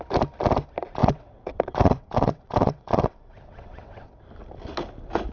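A rapid, irregular series of short sharp cracks, about three a second, pausing for over a second after the middle.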